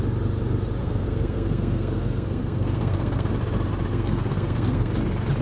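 The small gasoline engine of a go-kart-style amusement-park ride car running steadily under way, with a low, even hum. About two and a half seconds in, a fast rattle joins it.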